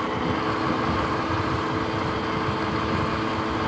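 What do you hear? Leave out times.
Sur-Ron X electric dirt bike riding on pavement: a steady whine from the motor and drivetrain over wind rush and road noise.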